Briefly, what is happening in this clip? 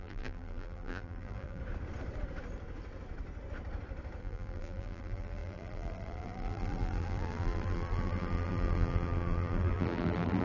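A Hero XPulse motorcycle being ridden, its engine and wind rushing over the rider's microphone.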